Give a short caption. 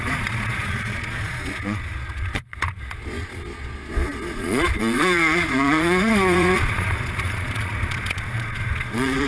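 Dirt bike engine, with a freshly rebuilt top end, revving hard.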